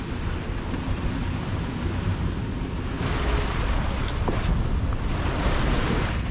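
Strong wind buffeting the microphone over the rush of waves and spray along the hull of a sailboat heeling hard in choppy seas. The rushing grows louder about three seconds in.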